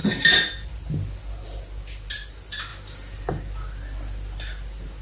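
Wooden spatula stirring milk in a steel cooking pot, knocking against the pot: a sharp clink about half a second in, then a few faint knocks, over a low steady hum.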